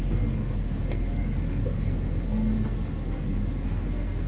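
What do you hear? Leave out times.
Diesel engines of a New Holland tractor and a New Holland CR9090 combine harvester running steadily at work, heard from inside the tractor's cab: a constant low drone with engine notes that shift a little in pitch.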